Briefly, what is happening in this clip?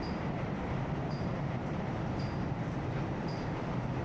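Automatic car wash running.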